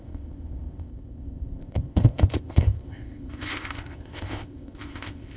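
Pickup truck idling with a low steady hum, while a cluster of knocks and rattles comes about two seconds in, loudest near three seconds. A short rustle and a few more clicks follow: things being handled and shifted inside the cab.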